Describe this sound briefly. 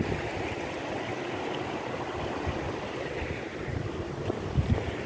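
Shallow river water running over rock slabs, a steady rushing.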